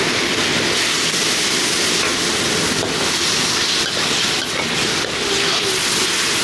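Mushroom pieces sizzling in a hot wok as they are stir-fried, with a metal spatula scraping and clinking against the wok several times in the second half.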